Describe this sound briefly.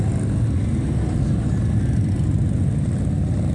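A procession of touring motorcycles riding slowly past, many engines running together in a steady, deep, low-pitched sound.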